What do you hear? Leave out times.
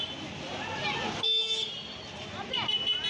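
Vehicle horns honking over the voices of a crowd in the street.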